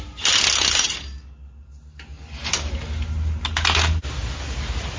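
Impact wrench driving the forcing screw of a three-jaw gear puller in bursts of rapid hammering, pulling the pinion flange off a Dana 44 front axle's pinion. A short loud burst about half a second in, then a longer, duller run that stops sharply about four seconds in.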